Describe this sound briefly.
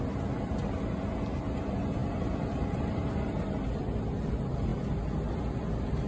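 Steady engine drone and road noise inside the cab of a large vehicle, such as a bus or motorhome, cruising at highway speed.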